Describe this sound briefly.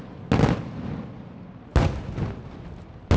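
Aerial firework shells bursting.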